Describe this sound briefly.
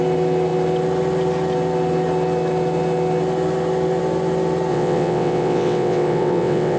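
Cat 289D3 skid steer's diesel engine and hydraulics running steadily at working revs, a constant hum with several fixed tones, heard from inside the cab while the dozer blade pushes dirt.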